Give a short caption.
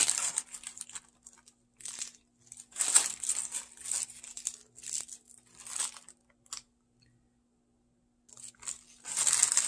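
Plastic zip-lock bag and disposable plastic gloves crinkling and rustling in several bursts with short pauses, as soy-pickled peppers are lifted out of the bag into a bowl.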